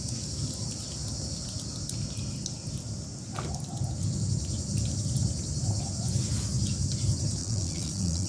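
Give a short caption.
Steady high-pitched chorus of insects, with a low rumble underneath and scattered soft clicks.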